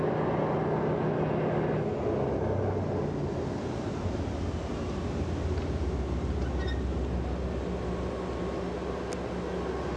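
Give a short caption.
Fishing vessel's diesel engines running steadily, a loud low drone.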